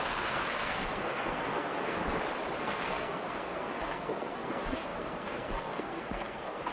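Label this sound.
river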